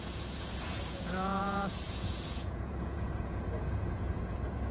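Coach bus idling with a steady low hum, under a loud hiss that cuts off suddenly about two and a half seconds in.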